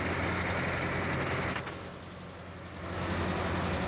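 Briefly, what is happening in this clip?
Bobcat 753 skid steer loader's diesel engine running steadily as the machine drives about.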